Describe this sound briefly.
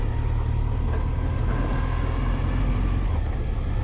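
BMW R1200C's boxer-twin engine running while riding.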